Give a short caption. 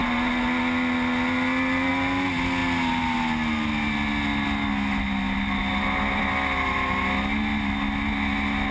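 Triumph Daytona 675's three-cylinder engine running hard at racing speed, its pitch sweeping up and down and jumping in steps as the gears change, over a steady rush of wind on the camera.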